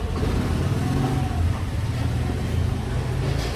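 A low, steady background rumble with no clear events in it.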